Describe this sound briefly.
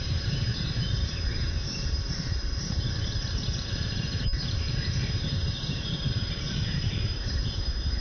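Outdoor ambience on a webcam microphone: a steady low rumble with faint, distant birdsong chirping throughout.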